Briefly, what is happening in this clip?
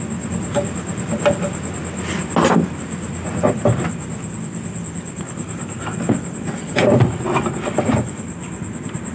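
A steady high-pitched pulsing trill runs throughout over a low hum, with scattered clicks and knocks from work on a TV circuit board.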